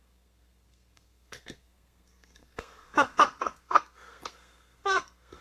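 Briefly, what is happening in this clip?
An old rusty Southern Pacific railroad padlock and its attached chain being handled.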